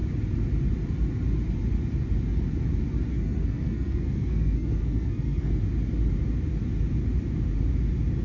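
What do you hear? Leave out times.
Steady Airbus A320 cabin noise in flight: a dense, even low rumble of engines and airflow, with a few faint steady tones above it.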